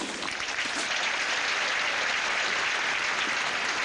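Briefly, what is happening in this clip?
Tennis crowd applauding after a point.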